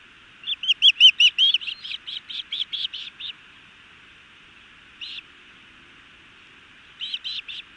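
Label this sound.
osprey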